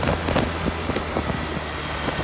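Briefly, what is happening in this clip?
Off-road vehicle engine running steadily while being ridden.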